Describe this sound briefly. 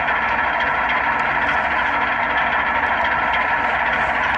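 Sound decoder in a ScaleTrains ES44 model locomotive playing a steady GE GEVO diesel engine sound through its small speaker as the model runs.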